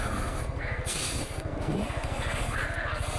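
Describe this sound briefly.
Yamaha XMAX 300 scooter's single-cylinder engine idling with a steady, even low pulse.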